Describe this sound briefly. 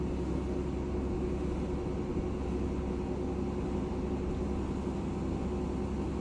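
Passenger engine boat's motor running at a steady drone, with water rushing and splashing along the hull as the boat moves.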